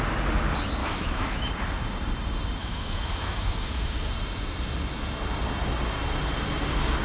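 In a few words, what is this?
insects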